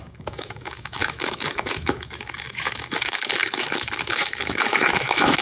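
An Upper Deck MVP hockey card pack wrapper being torn open and crinkled by hand: a dense crackling with sharper rips, starting about half a second in and stopping shortly before the end.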